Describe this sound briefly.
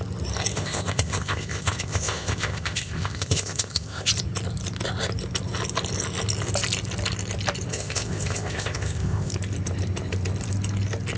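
Close-miked wet chewing and slurping of cheese-coated noodles, with many small mouth clicks.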